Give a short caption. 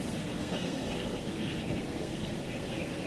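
Inside a Stockholm Metro C20 train car running along the track: a steady rumble of wheels on rail.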